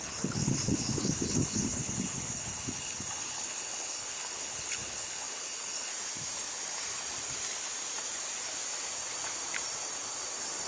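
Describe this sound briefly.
Steady high insect chorus.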